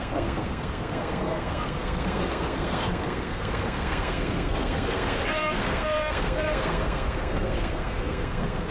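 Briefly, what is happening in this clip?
Wind and water rushing past TP52 racing yachts as they sail through choppy seas.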